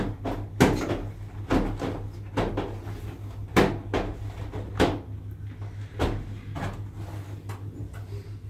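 Irregular sharp knocks and clacks from the panels and fittings of an accordion (folding) door being handled and adjusted during installation, the loudest a little over half a second in and around the middle. A steady low hum runs underneath.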